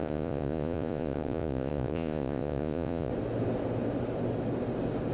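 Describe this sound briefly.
Steady road and engine noise inside a car's cabin at freeway speed: a low, even drone with tyre and wind rush.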